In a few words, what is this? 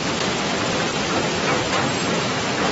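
rain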